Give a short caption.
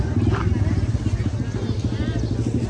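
A small engine running steadily nearby with a rapid low pulsing beat, with faint voices in the background.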